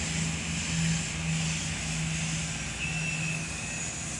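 An engine running steadily at idle: a constant low hum, with a faint high whine for about a second around two and a half seconds in.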